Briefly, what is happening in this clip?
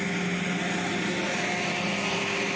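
Large ventilation fans of a railway tunnel under construction running with a steady droning hum.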